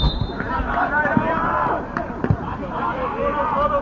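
Indistinct shouts and calls of players and coaches across a football pitch, with a few short thumps of the ball being kicked over a low rumble.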